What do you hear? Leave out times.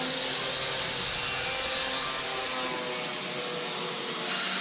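Angle grinder with a wire cup brush scrubbing plasma-cut dross off the back of a steel sign.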